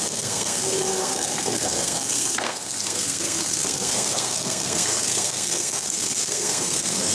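Beef steaks sizzling steadily on a hot ridged grill pan over a portable gas burner. It is a continuous hiss with brief dips just at the start and about two and a half seconds in.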